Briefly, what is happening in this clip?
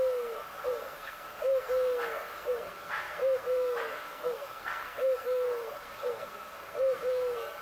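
A dove cooing in a three-note phrase, short, long and falling.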